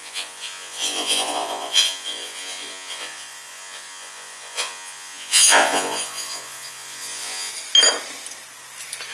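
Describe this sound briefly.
Small metal hand tools clicking, clinking and scraping against the sheet-metal case of a small synchronous clock motor as its tabs are worked loose and the gear-train cover is pried off. The sharp clicks come irregularly.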